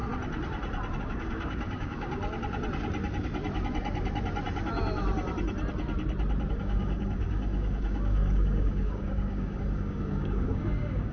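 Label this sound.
crossing signal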